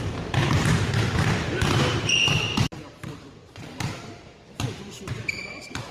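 Basketballs bouncing on a hardwood gym floor in repeated dribbles, with two short squeaks of sneakers on the court. Everything turns quieter about halfway through.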